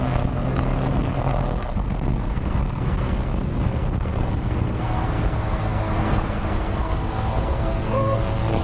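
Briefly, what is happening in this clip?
Car engines running at steady freeway cruising speed, with a strong low drone, tyre roar and wind noise.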